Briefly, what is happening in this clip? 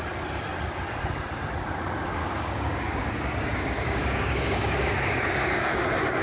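A vehicle passing by.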